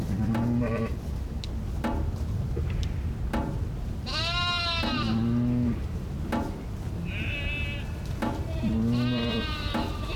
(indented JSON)
{
  "title": "Beselich Niedertiefenbach - meadow at night, sheep, electric fence",
  "date": "2012-07-01 23:25:00",
  "description": "meadow with sheep, quiet summer night, sound of a electric fence generator. huge impact of a single car driving by",
  "latitude": "50.45",
  "longitude": "8.14",
  "altitude": "230",
  "timezone": "Europe/Berlin"
}